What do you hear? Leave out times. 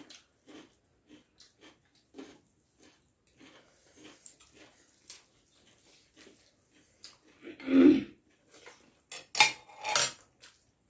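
People eating rice and curry by hand from metal plates: chewing and lip-smacking, with fingers working the rice against the plates and occasional clinks.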